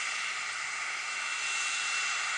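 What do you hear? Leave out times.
Cessna Citation XLS+ business jet's twin turbofan engines whining as it rolls out and taxis after landing.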